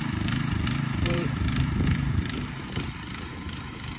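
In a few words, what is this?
walk-behind tractor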